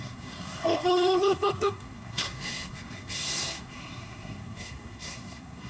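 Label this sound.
human voice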